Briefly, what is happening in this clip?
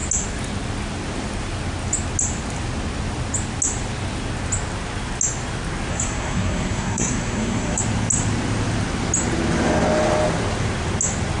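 Northern cardinal chip calls.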